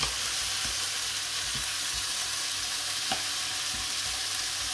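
Steady sizzle of sliced bell peppers and onion frying on high heat in olive oil, with a few light knocks of a knife slicing raw chicken breast on a wooden cutting board.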